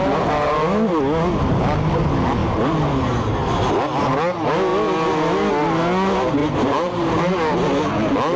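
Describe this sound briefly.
Two-stroke motocross bike engine, heard from on the bike itself, revving hard and repeatedly rising and falling in pitch as it accelerates, shifts and backs off through the corners of a race.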